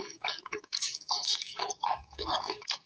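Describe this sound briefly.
Close-miked chewing of chicken and rice eaten by hand: an irregular run of short mouth clicks and crunches.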